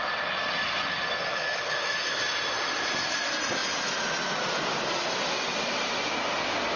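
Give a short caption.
Boeing 747-400 freighter's four turbofan engines on landing approach, the jet noise growing from faint to loud as it passes low overhead, with high whining tones that drop slightly in pitch as it goes by.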